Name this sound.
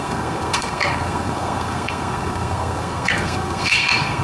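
throwout bearing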